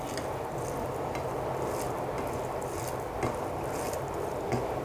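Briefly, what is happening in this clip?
Fingers mixing steamed rice with fried amaranth greens on a plate by hand: soft squishing of wet rice, with a few small sharp clicks of fingertips and nails against the plate.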